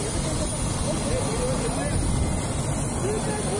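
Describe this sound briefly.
Helicopter with its rotor turning on the ground, running as a loud, even rush with a steady high whine from the turbine. A few raised voices come through now and then.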